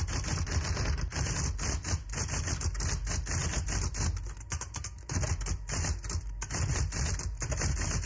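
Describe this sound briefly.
Electric typewriter typing: a rapid, continuous run of key strikes with a steady low hum underneath.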